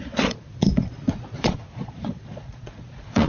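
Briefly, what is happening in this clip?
Screwdriver tip slitting and prying open a cardboard box: scattered scrapes and clicks of metal on cardboard.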